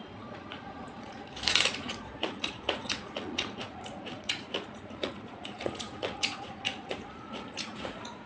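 Close-up eating sounds: chewing with many short wet mouth clicks and smacks, while fingers mix rice and chicken curry on a brass plate. A short hissing burst about one and a half seconds in is the loudest moment.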